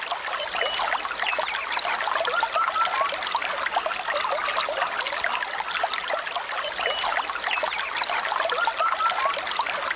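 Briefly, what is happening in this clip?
A shallow stream trickling and babbling over stones, a steady, continuous rush of water.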